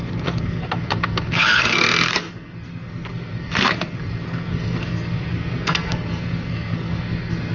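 Cordless impact wrench backing the pusher bolts out of a tractor's rear wheel hub. It runs in one burst of just under a second about one and a half seconds in, then in two short bursts near four and six seconds, over a steady low hum.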